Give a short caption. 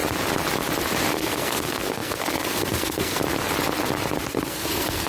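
Heavy rain falling steadily, a dense hiss thick with close drop hits.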